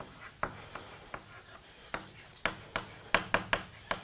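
Chalk writing on a blackboard: a run of short taps and scratches, sparse at first and quicker in the second half.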